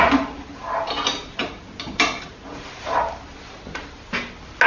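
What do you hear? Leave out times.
Light clicks and knocks as a blue coiled plastic air hose and its brass coupling are handled on a steel workbench and connected to the fitting on the vacuum chamber's base.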